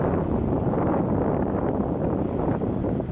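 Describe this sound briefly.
Wind buffeting the microphone, a continuous uneven rumble, with heavy trucks running on the highway under it.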